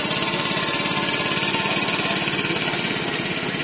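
A small engine running steadily with a fast, even chug.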